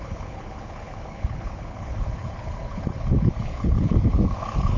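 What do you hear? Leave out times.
DAF XF 530 truck's PACCAR MX-13 straight-six diesel idling steadily.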